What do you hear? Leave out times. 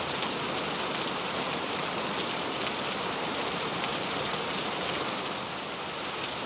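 Heavy rain falling steadily, an even hiss of many raindrops.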